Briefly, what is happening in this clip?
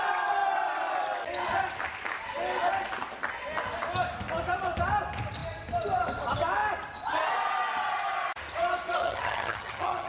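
Live sound of a basketball game in a large indoor sports hall: the ball bouncing on the court among the players' and onlookers' voices and shouts, echoing off the hall's walls.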